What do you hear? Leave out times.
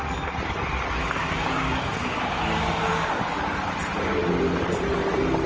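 Steady road and engine noise heard inside a car cabin cruising on a freeway.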